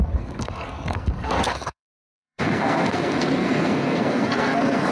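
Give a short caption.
Muffled underwater sloshing and gurgling from a camera held underwater, a low rumble that rises and falls unevenly.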